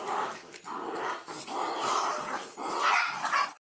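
Two dogs fighting, growling and yapping in a run of rough bursts that cuts off abruptly just before the end.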